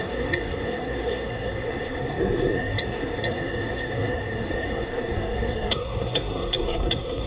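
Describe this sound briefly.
Birds calling at a waterhole.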